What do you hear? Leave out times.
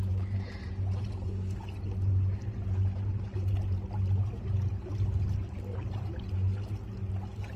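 Electric outboard motor driving a small boat, a steady low hum, with water running along the hull.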